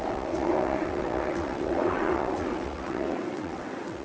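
A vehicle passing on the road: a broad rumble that swells about two seconds in and fades away near the end.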